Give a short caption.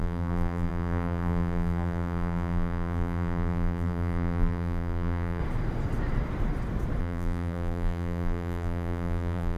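Busy city street noise: road traffic running steadily.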